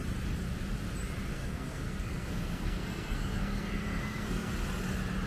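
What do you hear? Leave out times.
Heavy city road traffic: cars, buses and motorcycles passing in a steady rumble.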